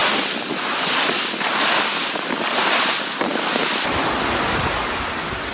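Surf washing and breaking on a sandy shore, with wind buffeting the microphone.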